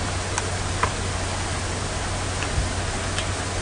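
About six faint computer-mouse clicks, spaced irregularly, over a steady low hum.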